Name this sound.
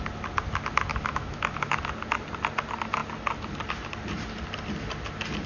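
keyboard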